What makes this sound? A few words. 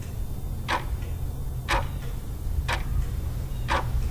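ticking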